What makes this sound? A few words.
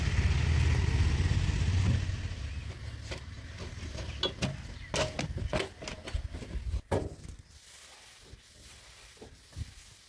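vehicle engine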